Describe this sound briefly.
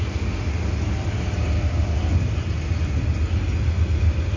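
Locomotive-hauled passenger train pulling out, heard from the open doorway of a coach: a low rumble of the coach rolling on the rails grows louder as the train gathers speed.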